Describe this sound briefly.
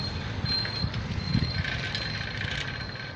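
Ride-along street noise from a vehicle moving down a road, with a low rumble of wind and travel noise on the microphone.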